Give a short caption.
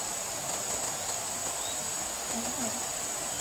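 Steady high-pitched drone of insects in a garden.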